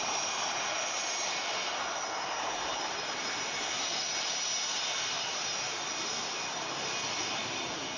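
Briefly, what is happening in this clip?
British Aerospace Hawk jet trainer flying past on landing approach.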